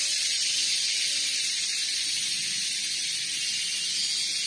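Steady, high-pitched drone of a forest insect chorus.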